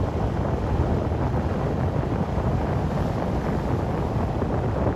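Steady wind buffeting the microphone over rushing water, heavy and low-pitched, with no distinct paddle strokes standing out.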